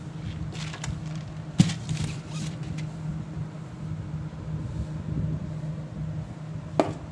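Plastic storage jars knocking against a refrigerator shelf as they are set down: a sharp knock about one and a half seconds in and another near the end, over a steady low hum.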